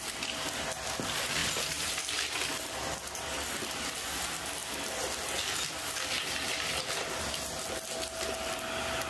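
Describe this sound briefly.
Small bagless upright vacuum cleaner running on shag carpet with a steady motor whine, sucking up confetti and small crunchy debris that crackles and rattles through the nozzle and into the dust cup.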